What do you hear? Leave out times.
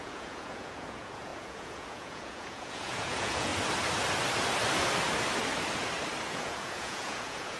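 Ocean surf washing steadily.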